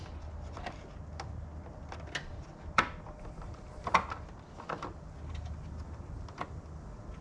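Plastic clicks and knocks as the rear turn-signal bulb socket is twisted and worked loose from a Toyota 4Runner's tail light housing, with two sharper clicks about two and a half and four seconds in.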